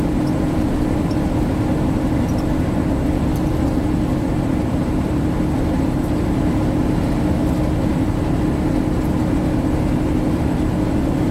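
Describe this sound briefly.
Steady drone inside a tractor-trailer cab at highway speed: engine and tyre/road rumble with a constant low hum.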